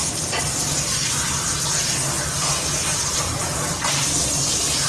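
Kitchen tap running steadily while a knife is rinsed under it, with a few light knocks.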